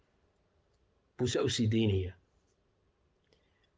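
A man's voice speaking one short phrase, about a second long, starting about one and a half seconds in; the rest is silence.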